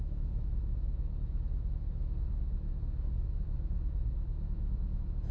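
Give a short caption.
Car engine idling steadily while the car stands in traffic, heard from inside the cabin.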